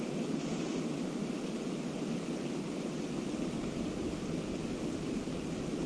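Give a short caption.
Steady rushing of a shallow, rocky river, with a low wind rumble on the microphone that comes and goes.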